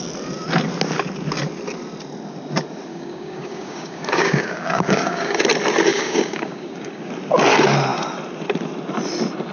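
Rustling, scraping and scattered knocks as an ice angler shifts about on crusted ice, heavy clothing brushing against the camera, with one sharp knock about halfway through.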